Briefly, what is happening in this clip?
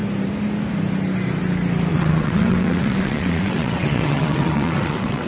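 Road traffic at a busy junction.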